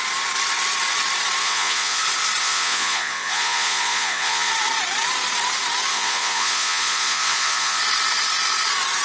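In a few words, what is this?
toy motor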